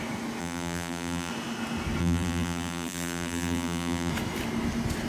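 A water balloon bursting with a single sharp splat on asphalt a couple of storeys below, just before the end. Under it runs a steady low hum.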